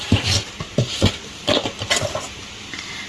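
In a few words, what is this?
packaging handling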